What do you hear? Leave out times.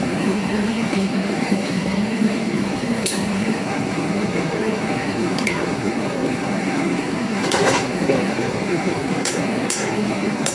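Hand hammer striking a red-hot piece of steel on an anvil.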